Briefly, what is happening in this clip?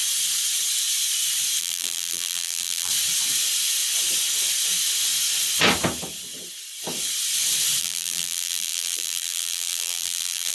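A steady high-pitched hiss with scattered faint clicks.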